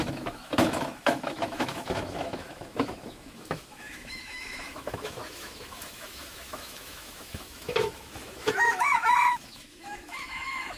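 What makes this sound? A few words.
rooster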